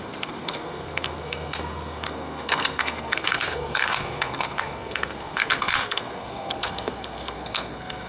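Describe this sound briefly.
Sharp plastic clicks and clacks from a Kodak 110 pocket camera being handled.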